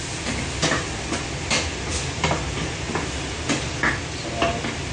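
Spatula stirring chicken pieces in a frying pan: irregular scrapes and light knocks against the pan, roughly one a second, over a steady low rumble.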